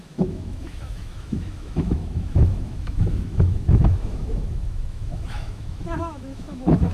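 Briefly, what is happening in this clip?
A kayak hull being dragged over a grass lawn, heard through a camera mounted on its bow.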